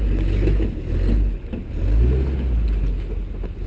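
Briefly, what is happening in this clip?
Lifted pickup truck's engine running at low revs as it crawls over large rocks.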